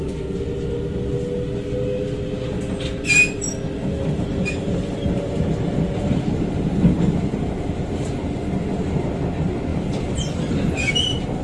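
Interior sound of an SMRT C751B metro train running slowly on track: a steady rumble with a faint motor whine that rises slightly in pitch and fades out about halfway. A sharp click with a brief high squeak comes about three seconds in and again near the end.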